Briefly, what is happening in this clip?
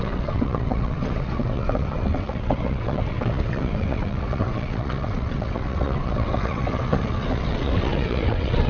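Small 1/18-scale RC rock crawler's electric motor and drivetrain running as it drives over stones and gravel, with many small crunches and clicks from the tyres.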